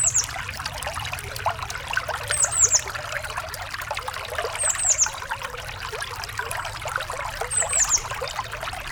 Walhain, Belgique - The river Orne
Recording of the river Orne, in a pastoral scenery. The Sart stream and the camping d'Alvaux ambience.
Recorded with Audioatalia microphones in front of the water.
Walhain, Belgium, 10 April 2016, 16:30